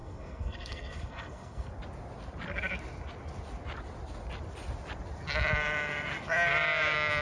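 Zwartbles sheep bleating: fainter calls early on, then two loud, wavering bleats near the end, one right after the other.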